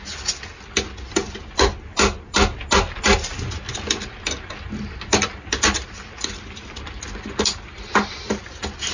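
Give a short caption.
Small metal clicks and taps from an old padlock's parts being handled and fitted together, irregular.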